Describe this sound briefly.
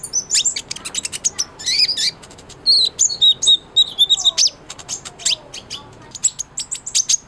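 Small songbirds singing: rapid, high-pitched chirps and twittering trills, dense and overlapping.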